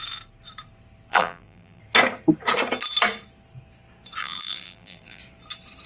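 Small bent stainless-steel flat-bar blade pieces clinking and tapping as they are handled and set down on a concrete floor: a handful of separate metallic clinks, the loudest about three seconds in.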